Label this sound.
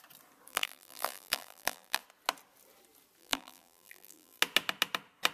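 food processor bowl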